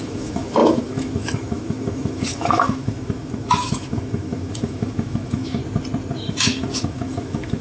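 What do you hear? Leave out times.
A metal ladle clinking and scraping against a ceramic plate and an aluminium cooking pot as fish pieces are spooned into the curry: short, sharp clinks at irregular intervals.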